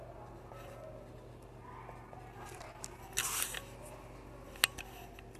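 Pencil-and-paper writing sounds over a steady room hum: a short scratchy rustle a little past halfway, then a single sharp click about four and a half seconds in.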